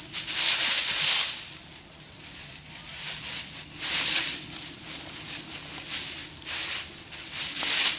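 Dry fallen leaves rustling and crunching in several short bursts as an American Staffordshire Terrier pushes her snout down through the pile, hunting for a mouse underneath.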